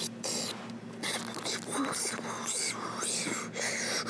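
A person whispering close to the microphone: a run of breathy, hissing bursts with no clear voiced words.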